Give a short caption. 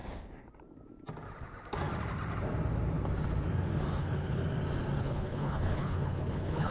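Aprilia Tuono V4 1100's V4 engine running as the motorcycle rides on.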